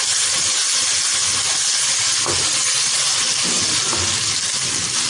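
A wet paste of crushed tomato, ginger, garlic and green chilli sizzling steadily as it fries in hot oil in a clay pot, stirred with a wooden spoon that gives a few light scrapes against the pot.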